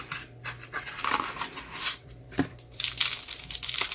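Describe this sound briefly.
Clear plastic packaging of a set of makeup brushes crinkling as it is handled and pulled open, in crackly stretches with short pauses.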